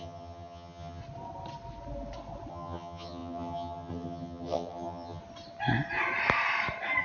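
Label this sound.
rooster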